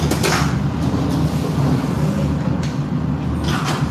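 Steady low hum of a tabletop nail dust collector's fan running, with a few faint clicks and rustles as metal and wooden cuticle tools are handled.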